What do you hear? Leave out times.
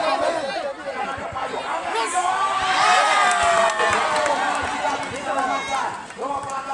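Spectators at an outdoor volleyball match shouting and chattering.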